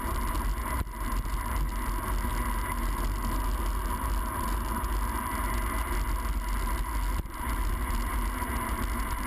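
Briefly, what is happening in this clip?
Loud, steady wind rush buffeting the microphone of a handlebar camera on a road bicycle descending at speed, with a steady hum running underneath.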